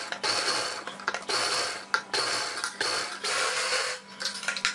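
Electric-motor-driven sewing machine stitching in a string of short runs of about half a second each, with brief stops between, as a second row of stitching is run along a neckline edge.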